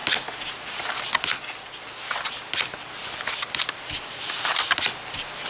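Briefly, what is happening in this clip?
Bicycle playing cards being dealt one at a time from the hand onto a pile.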